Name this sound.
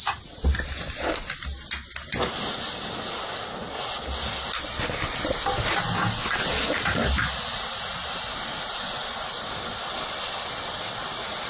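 radiator bleed valve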